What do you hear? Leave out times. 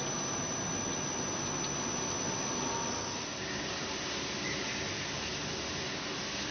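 Star SR-32 sliding-head CNC lathe running with flood coolant gushing over the work, heard as a steady hiss.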